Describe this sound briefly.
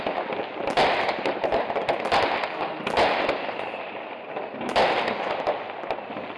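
Many fireworks going off at once.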